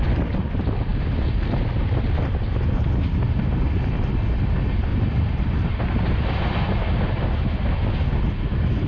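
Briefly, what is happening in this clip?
Steady wind buffeting the microphone from the open door of a moving passenger train, with the train's running noise underneath.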